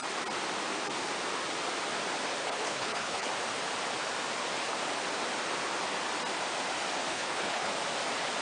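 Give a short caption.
Mountain stream rushing over rocks, a steady rush of water that grows slightly louder as it goes.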